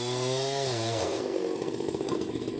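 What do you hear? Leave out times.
Stihl MS 660 two-stroke chainsaw with a 42-inch bar cutting through sawmill slab offcuts at full throttle. Its engine note drops and climbs back several times between cuts.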